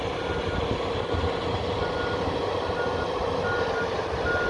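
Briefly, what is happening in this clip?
Heavy diesel engines of a Komatsu HD405 dump truck and a Cat 374F excavator running.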